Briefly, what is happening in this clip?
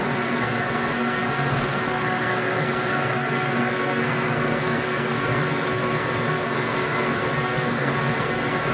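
Metal lathe running under a heavy turning cut on a slender workpiece, the cutting tool chattering: a steady ringing whine of several tones over the motor and gear noise. The chatter is caused by the workpiece's small diameter, which flexes under the cut.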